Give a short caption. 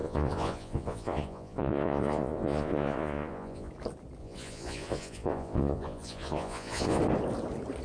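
Fireworks display going off in volleys of rapid bangs and crackling pops, with short lulls between the volleys.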